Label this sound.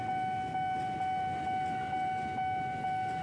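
crossing bell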